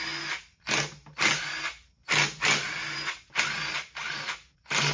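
Cordless drill with a 14 mm socket spinning already-broken-free bolts out of a Sterling 10.5 differential carrier case. It runs in a series of short trigger bursts, each under a second, with the motor's whine rising at the start of each.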